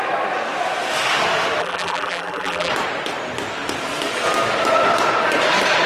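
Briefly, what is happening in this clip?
Ice hockey game heard from the stands: a steady crowd murmur with a run of sharp clacks from sticks and puck on the ice and boards.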